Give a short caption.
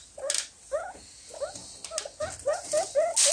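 Guinea pigs making quick runs of short squeaky calls.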